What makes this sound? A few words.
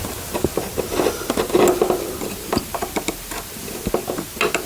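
SSD screw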